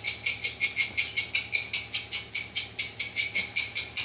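Pepper shaker being shaken hard and fast, an even rattle of about five or six shakes a second that stops near the end. The shaker is letting out little pepper, which is why it gets such vigorous shaking.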